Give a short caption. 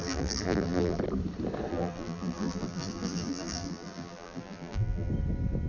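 Willow branches and leaves brushing and scraping across the camera's microphone, a dense crackly rustle.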